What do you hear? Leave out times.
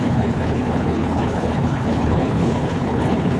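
Steady road noise inside a moving car on a wet highway: tyre hiss and engine hum.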